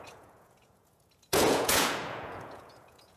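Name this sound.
rifle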